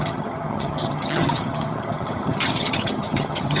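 A loaded double jogging stroller bumped down porch steps: a loud thump a little over a second in and a second, lighter clatter of knocks about a second and a half later, over a steady background.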